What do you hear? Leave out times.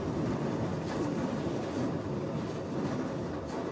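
A red Keikyu 1500-series electric train passes close by over a level crossing.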